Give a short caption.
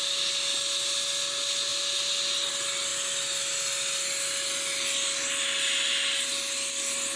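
Small vacuum running with a steady whine over a rushing hiss of air, its hose nozzle working down inside a beehive between the frames.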